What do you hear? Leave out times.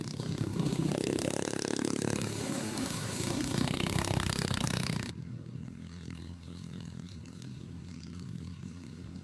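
Racing lawn mower engines running and revving close by, their pitch rising and falling.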